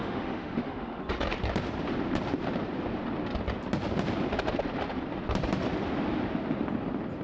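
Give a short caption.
Fireworks display: aerial shells bursting in quick succession with crackling between the bangs.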